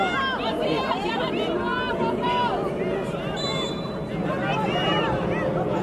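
Overlapping shouts and calls from young players and sideline spectators during a children's football match, many of them high-pitched voices. A brief high steady tone sounds about three and a half seconds in.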